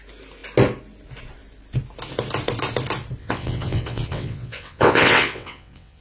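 Clear stamps on an acrylic block being cleaned and scrubbed: a sharp click about half a second in, then a run of quick light scratchy ticks, and a louder short rasp near the end.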